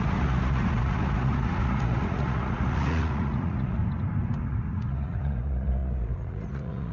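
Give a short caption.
Car driving, with engine and tyre noise heard from inside the cabin.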